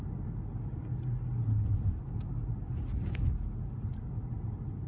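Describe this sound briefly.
Car driving on a paved road, heard from inside the car: a steady low rumble of engine and tyre noise that swells briefly a few times, with occasional faint light clicks.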